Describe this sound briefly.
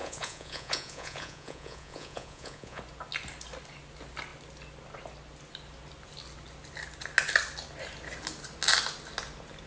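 Close-miked eating: chewing and lip-smacking of spicy duck and rice eaten by hand, picked up by a clip-on microphone.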